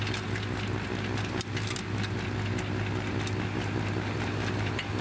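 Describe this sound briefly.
Avant compact loader's Kubota diesel engine running steadily under load while its snow blower attachment throws snow.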